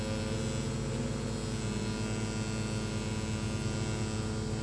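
Rotary tattoo machine with a 3RL needle running, a steady even hum as the needle draws a line into practice skin.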